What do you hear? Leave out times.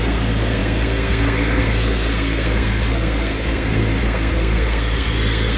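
Tattoo machine buzzing steadily as the artist works the needle into skin, a constant low hum over a light hiss.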